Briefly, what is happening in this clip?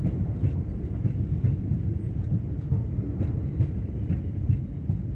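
Southeastern electric multiple-unit trains running slowly over the rails: a steady low rumble of wheels on track, with thin high wheel squeal coming and going.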